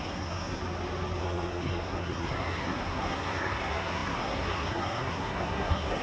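Jet airliner's engines heard from a distance during the landing rollout just after touchdown: a steady rumble that grows a little louder about halfway through.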